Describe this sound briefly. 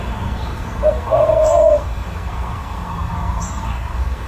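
Birds calling: groups of short, low, hooting notes repeat through the first two-thirds, over steady chirping and brief high tweets.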